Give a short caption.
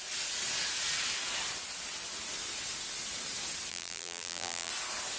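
Steam jetting from the gun nozzle of a VaporChief 125 steam cleaner, running at about 125 PSI, as a steady high hiss with small swells in strength.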